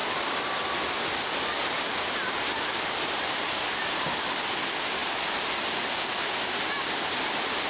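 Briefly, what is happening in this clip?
Waterfall: many streams of water pouring off a cliff and cascading over rocks, a loud, steady rush of water that doesn't change.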